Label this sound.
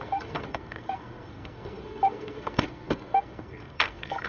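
barcode scanner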